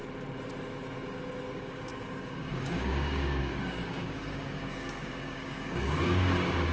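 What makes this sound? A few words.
car engine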